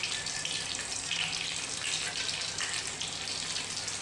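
Cumin seeds sizzling in hot desi ghee in a steel kadhai: a steady hiss with small scattered crackles.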